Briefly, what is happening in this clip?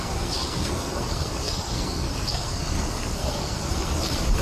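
Outdoor lakeside ambience.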